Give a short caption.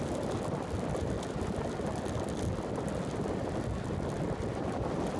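Steady rush of wind on the microphone and road noise from a bicycle rolling along an asphalt road.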